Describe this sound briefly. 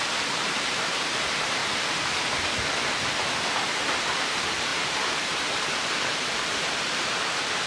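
Thin waterfall spilling off a rock ledge and splashing onto the rocks below: a steady, even hiss of falling water.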